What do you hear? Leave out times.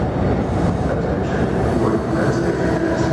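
Amtrak Amfleet passenger coaches rolling past and pulling away, a steady loud rumble of steel wheels on rail.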